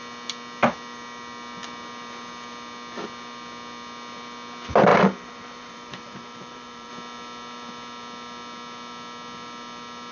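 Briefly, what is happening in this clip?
Steady electrical mains hum with a stack of tones, over which wire strippers and hookup wire click and snip in a scatter of short sharp sounds.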